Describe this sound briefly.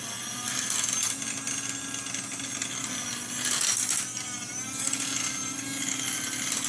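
Small battery-powered electric grinder running steadily, grinding a large piece of chalk in its clear chamber, its motor hum wavering slightly in pitch. Chalk pieces clatter against the chamber, with a few louder rattles along the way; the big piece is being ground down slowly.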